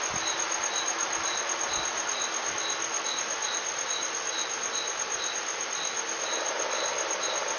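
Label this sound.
insect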